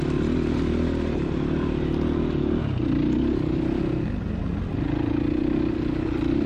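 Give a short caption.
Crossfire Cross X 250 SE dirt bike engine running under throttle on a rough uphill dirt trail, its note easing off briefly a few times as the throttle changes.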